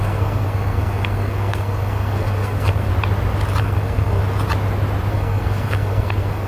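Hook knife slicing thin shavings from the inside of a dried willow spoon bowl, a run of short, crisp cutting ticks at an uneven pace. A steady low hum lies underneath.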